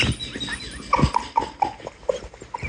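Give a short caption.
Amazon parrot cackling. A few faint squeaky calls come first.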